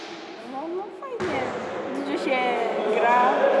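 Voices in a large, echoing hall during volleyball training, with a sudden thud about one and a half seconds in and a sharp smack just before the end.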